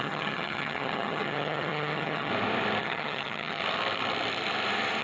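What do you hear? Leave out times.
Engines of several demolition derby cars running and revving hard as they drive around the dirt arena.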